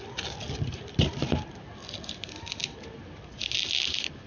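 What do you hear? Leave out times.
A small knife cutting and peeling an orange on a plastic plate: scattered short rasps and tears of peel, with a few sharp clicks.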